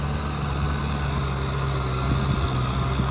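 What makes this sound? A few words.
tractor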